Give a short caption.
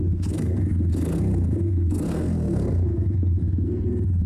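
Pit bike engine running loud through an aftermarket chrome performance pipe and silencer, its pitch swinging up and down a few times as the throttle is blipped.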